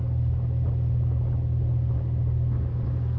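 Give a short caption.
Tug's Caterpillar marine diesel main engine running steadily under way, a deep, even drone.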